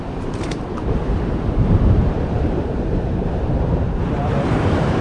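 Sea surf washing against jetty rocks, with wind buffeting the microphone; the wash swells louder near the end. A few light clicks about half a second in.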